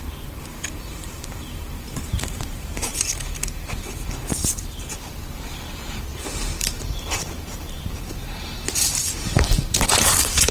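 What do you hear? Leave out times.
Paper and thin card being handled: a small folded instruction leaflet and white packaging inserts rustling, crinkling and tapping.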